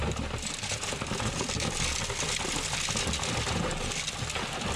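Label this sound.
concrete pump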